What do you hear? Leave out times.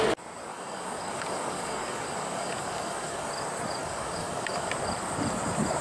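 Insects trilling steadily in a high, even tone, with a few sharp clicks scattered through.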